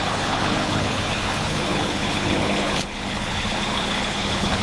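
Steady hum of road traffic, with a single sharp click about three seconds in where the sound briefly dips.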